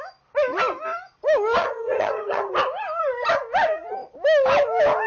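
Corgis howling and yipping: two long howls that slowly fall in pitch, about one and a half seconds in and again near the end, with short wavering yips between them.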